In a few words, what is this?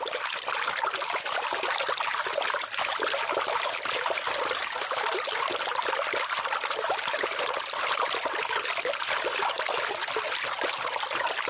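water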